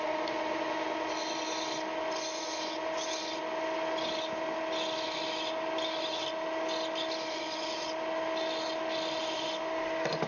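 Lathe motor spins up to a steady whine while a hand file scrapes in repeated strokes against the edge of a spinning brass flywheel, taking off its sharp corners. Near the end the motor winds down quickly to a stop.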